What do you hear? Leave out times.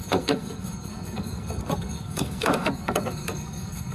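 Sharp plastic-and-metal clicks and knocks of a replacement exterior door handle being pressed and seated into a Toyota Tacoma's door.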